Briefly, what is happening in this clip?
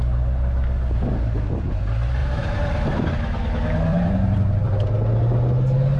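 LB7 Duramax 6.6-litre turbodiesel V8 heard from inside the pickup's cab, pulling away on a test drive after an injector repair.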